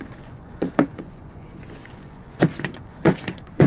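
A rubber brayer and paint tubes being handled and set down on a work table: a few sharp clicks and knocks at irregular intervals, most of them in the second half, the loudest near the end.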